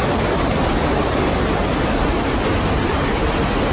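Blackburn Fork river rushing over rocks in shallow rapids, a steady, loud wash of moving water.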